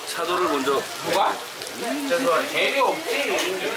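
People talking, with food sizzling in a hot pan on a tabletop burner underneath.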